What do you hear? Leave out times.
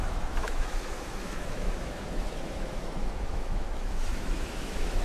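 Steady wind noise on the microphone over surf breaking on the beach.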